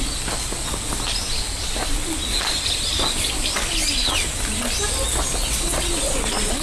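Birds calling in short chirps, with lower wavering calls, over scattered clicks and a steady low rumble.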